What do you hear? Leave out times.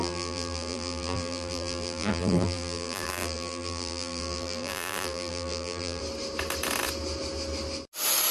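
Bodywork on a Volkswagen T3 van's sheet-metal panels: scattered knocks and taps.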